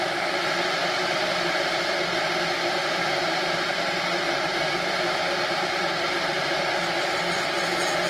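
Stainless-steel electric kettle heating water, a steady rushing hiss. Near the end, a spoon starts clinking against a mug as it stirs.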